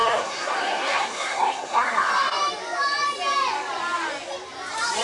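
A crowd of children talking and calling out all at once, many high voices overlapping into loud chatter.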